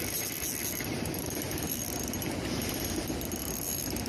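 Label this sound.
water splash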